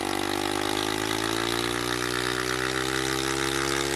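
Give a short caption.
Motorcycle engine running under load as it drives a 3-inch self-priming water pump, over the hiss of the pumped water splashing out.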